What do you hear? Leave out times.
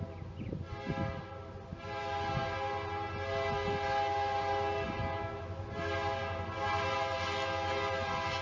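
Diesel freight locomotive's air horn sounding a series of long blasts as the train approaches.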